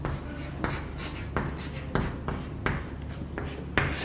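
Chalk writing on a chalkboard: a string of short taps and scrapes, irregularly spaced, as a line of words is written out.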